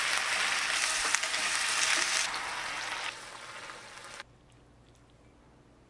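Thinly sliced beef sizzling as it fries in oil in a stainless-steel skillet. The sizzle drops in level twice, then cuts off about four seconds in, leaving faint room tone with a few light ticks.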